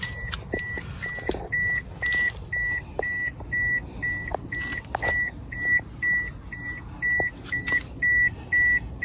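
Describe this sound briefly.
A Toyota Corolla's dashboard warning chime beeping evenly over and over, a single high tone, while the driver's door stands open.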